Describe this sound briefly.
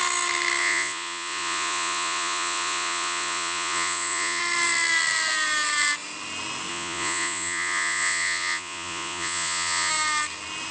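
Handheld rotary tool with a small cutting disc grinding the steel pulser trigger lug on a motorcycle magneto flywheel. The motor whines steadily, and its pitch dips each time the disc bites.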